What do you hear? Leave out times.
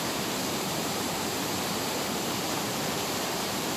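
Swat River whitewater pouring over and between boulders, a loud, steady rush of water heard close up.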